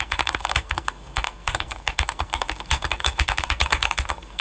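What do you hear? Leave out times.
Typing on a Keychron K6 mechanical keyboard with lubed Gateron Brown switches and stock OEM keycaps, the board modded with tape, PE foam, a silicone case pour and plumber's-grease stabilizers: a fast, irregular run of keystrokes with a few short pauses.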